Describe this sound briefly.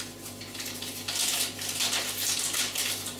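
Clear plastic bag crinkling and rustling as a chainsaw chain is handled inside it.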